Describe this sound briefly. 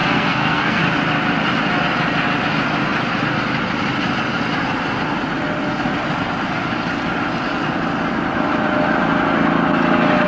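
Go-kart engines running steadily as the karts drive around a track.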